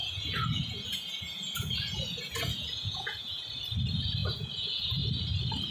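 Steady high-pitched drone of insects, such as crickets or cicadas, with irregular low rumbling and a few sharp clicks over it.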